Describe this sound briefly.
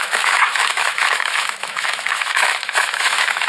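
A padded paper mailer crinkling and rustling as gloved hands grip, flex and pull at it: a dense, uneven run of crackles.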